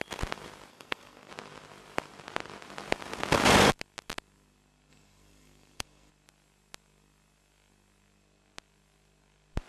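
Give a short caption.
Crackling radio static and hiss on an FPV video link's audio.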